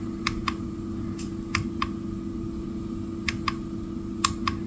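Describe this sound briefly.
Control knob on an Asus ROG Azoth keyboard clicking as it is worked through its functions: many sharp, irregular clicks, sometimes in quick pairs, over a faint steady hum.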